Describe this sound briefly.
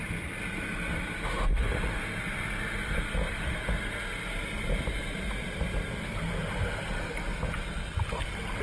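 Underwater noise heard through a camera's housing on a speargun during a freedive.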